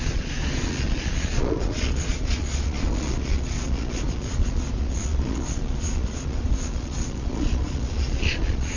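Pencil lightly sketching on paper: faint, quick, repeated scratchy strokes.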